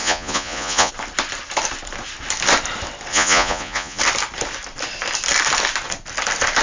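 Plastic bubble-wrap mailer crinkling and crackling in irregular bursts as hands work it open.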